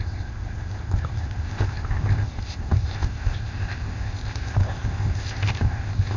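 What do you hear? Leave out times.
Wind buffeting the microphone with a heavy low rumble.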